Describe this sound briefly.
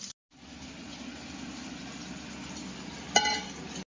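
Egg-soaked bread slices frying in hot oil in a pan: a steady sizzle with scattered sharp clicks of a utensil against the pan. It breaks off briefly a few times.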